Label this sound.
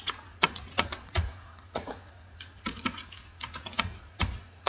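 computer keyboard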